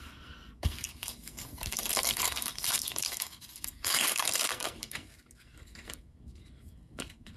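Foil wrapper of a Panini Contenders hockey card pack being crinkled and torn open by hand, with the loudest rip about four seconds in, then quieter crinkling of the opened foil.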